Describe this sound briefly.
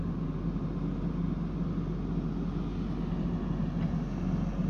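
JCB 3DX backhoe loader's diesel engine running steadily under load as the backhoe arm digs soil, with a few short knocks.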